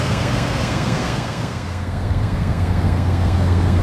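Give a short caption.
Ocean surf breaking and washing up a sandy beach, a steady wash of noise, with wind on the microphone.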